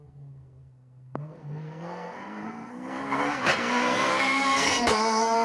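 Rally car engine approaching hard, faint and low at first, then climbing in pitch and growing loud as it accelerates closer. Two sharp cracks come about three and a half and five seconds in, and the sound cuts off abruptly at the end.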